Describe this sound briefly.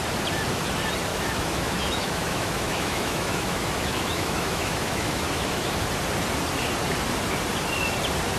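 Spring water rushing steadily through a shallow stone wash basin, loud and even, with birds chirping over it.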